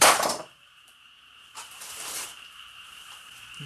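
A sharp knock right at the start, with a burst of loud rustling, then a shorter rustle about two seconds in. A steady chirring of insects runs underneath.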